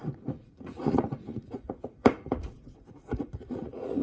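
Small clicks and scrapes of a black watch strap and its metal pin being handled and fitted to the watch case, with one sharp click a little past two seconds in.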